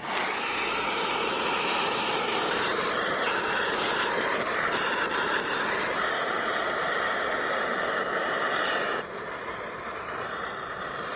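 Handheld gas torch lit with a click, its flame then blowing steadily onto charcoal to start it. The flame drops in level about three-quarters of the way through and dies away near the end.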